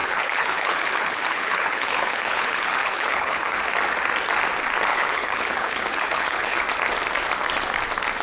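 Audience applauding: dense, steady clapping from a concert hall crowd.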